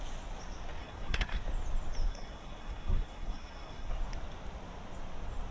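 Outdoor wind rumbling on the microphone, with small birds chirping in short descending notes several times over it. A brief clatter of handling comes about one and a half seconds in.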